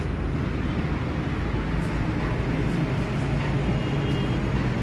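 A steady low mechanical rumble of a running engine, even in level throughout.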